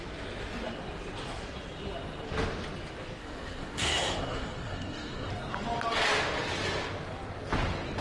Ascolto il tuo cuore, città. I listen to your heart, city. Chapter LXXXV - Round Midnight on the road again in the time of COVID19: soundscape.
"Round Midnight on the road again in the time of COVID19": soundscape.
Chapter CLXXV of Ascolto il tuo cuore, città. I listen to your heart, city
Friday, June 10th, 2021. The third night of new disposition for curfew at midnight in the movida district of San Salvario, Turin. More than one year and two months after emergency disposition due to the epidemic of COVID19.
Start at 11:48 p.m. end at 00:18 a.m. duration of recording 30’22”
The entire path is associated with a synchronized GPS track recorded in the (kmz, kml, gpx) files downloadable here:
Piemonte, Italia